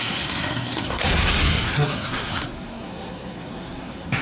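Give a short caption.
Golden retriever panting as it comes indoors.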